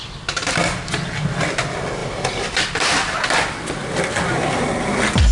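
Skateboard rolling on concrete with a string of sharp clacks from the board, then a heavy thud about five seconds in.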